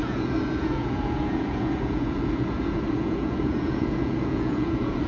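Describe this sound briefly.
Steady, unchanging drone of a running vehicle, heard as even noise that is strongest low down.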